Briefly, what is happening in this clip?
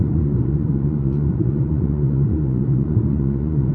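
Steady low rumble of cabin noise inside a Boeing 737-8 MAX airliner on approach: engine and airflow noise at an even level, with no changes in power.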